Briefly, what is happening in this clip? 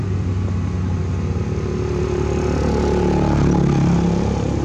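Motor traffic passing: a steady rumble that swells and fades several times as vehicles go by.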